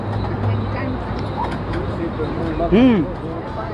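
Busy street ambience: a steady low hum with traffic and background voices. A short hummed 'mm' comes about three seconds in.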